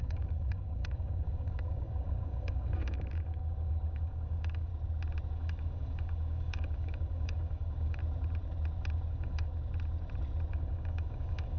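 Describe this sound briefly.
Piper Warrior's four-cylinder Lycoming engine and propeller running steadily, heard inside the cabin as a deep, even drone, with many small clicks and rattles as the plane rolls on the ground.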